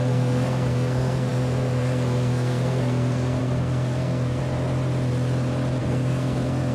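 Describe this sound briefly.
Speedboat engine running steadily under way.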